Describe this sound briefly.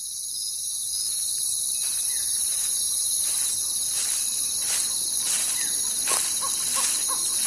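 Ambient intro to a rap track: steady high cricket-like chirring.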